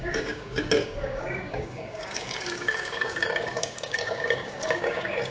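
Boiled water poured from a measuring cup into a plastic baby feeding bottle, a steady trickle that starts about one and a half seconds in.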